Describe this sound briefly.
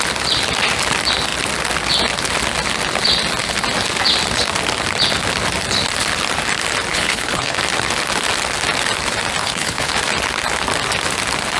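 Steady spring rain falling on woodland and a wet boardwalk.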